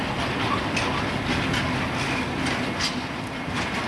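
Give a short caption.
Empty freight flat wagons rolling past on the track, a steady rumble of steel wheels on rail broken by sharp clacks as the wheels cross rail joints.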